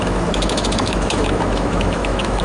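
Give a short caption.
Computer keyboard being typed on: runs of quick key clicks with short pauses between words.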